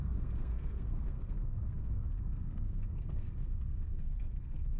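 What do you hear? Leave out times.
Renault Kangoo van's 1.4-litre engine and road noise heard while driving: a steady low drone with frequent knocks and rattles.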